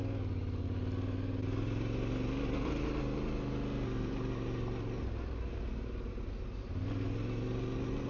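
Adventure motorcycle engine running at low trail speed, revs rising and falling with the throttle. The revs drop about three quarters of the way through, then climb again near the end.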